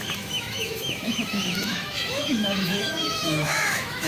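Chickens clucking in low, repeated calls, with a quick run of high little chirps in the first second and a louder call just before the end.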